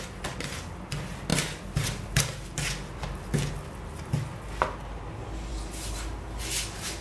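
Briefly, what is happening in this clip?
Wooden spoon beating and scraping margarine and sugar in a plastic mixing bowl, a fast, irregular run of knocks and rubs: creaming the fat and sugar for a cake batter.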